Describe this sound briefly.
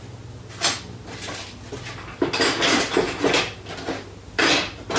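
Small parts and plastic being handled during a computer build: irregular rustles, scrapes and light clatter.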